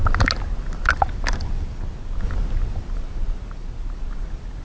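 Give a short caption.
Water splashing and sloshing around an action camera at the lake surface as a swimmer surfaces and goes back under.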